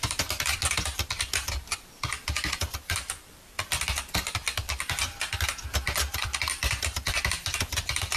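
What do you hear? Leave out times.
Keyboard typing: rapid, irregular key clicks.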